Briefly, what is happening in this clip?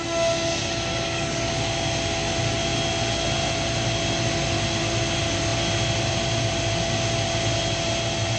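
OMNI 1530 ATC CNC router spindle milling aluminum with an end mill: a loud, steady whine of several tones over a cutting hiss and low rumble.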